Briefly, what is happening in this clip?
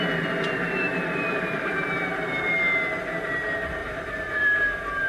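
Class 57 diesel locomotive sound from a modified ESU LokSound decoder, played through a small EM1 speaker in the model: engine running with a turbocharger whine that falls steadily in pitch as the engine winds down.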